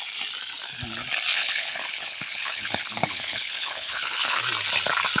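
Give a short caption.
Eel pieces deep-frying in hot oil in a wok over a wood fire.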